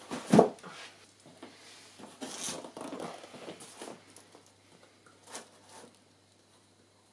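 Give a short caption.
Cardboard boxes being handled and opened, with crinkling packing paper.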